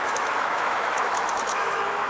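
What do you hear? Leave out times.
Xplorer Ambassador electric scooter riding over pavement: a steady rush of tyre and wind noise with light rattling clicks from the scooter.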